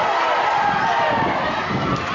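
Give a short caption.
Several people shouting and calling over one another, loud and without a break, with no single voice standing out clearly.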